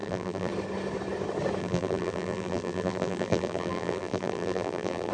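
Indian Railways 3AC economy passenger coach rolling at low speed, heard from its open doorway: a steady low hum over the running rumble, with scattered light clicks and knocks from the wheels on the rails.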